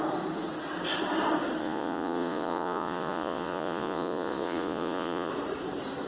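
Night insects calling: a steady high-pitched trill, with a short chirp repeating about every two seconds, over a low background murmur like distant talk.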